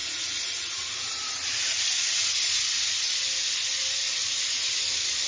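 Spice-marinated fish pieces shallow-frying in hot oil in a pan: a steady sizzle and hiss that grows louder about one and a half seconds in.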